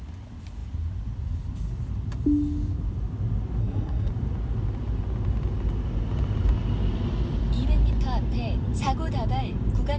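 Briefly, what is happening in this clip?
Steady low road and tyre rumble heard inside a Tesla's cabin while it drives in city traffic, with no engine note since the car is electric.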